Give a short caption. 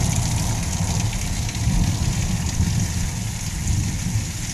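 Steady hiss of heavy rain in a thunderstorm.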